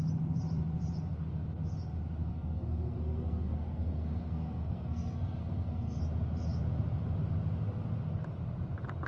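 Lake passenger boat's engine running with a steady low hum. Short high chirps of small birds come and go over it, and there is a brief clatter of clicks near the end.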